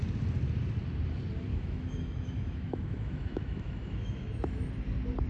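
Steady low rumble of outdoor background noise at an open-air ground, with four faint sharp clicks around the middle.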